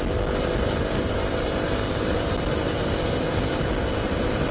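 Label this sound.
motorcycle engine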